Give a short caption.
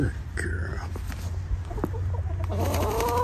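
Backyard hens calling: a few short calls.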